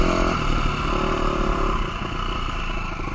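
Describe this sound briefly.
KTM SX-F four-stroke dirt bike engine revving up and down as it is ridden hard over a rough trail, with clatter and knocks from the bike over bumps.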